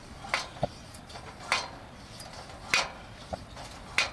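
About half a dozen sharp metallic clicks and clinks at irregular intervals over a steady faint hiss, around a Petromax HK500 kerosene pressure lantern being preheated, its blue preheat flame burning under the mantle.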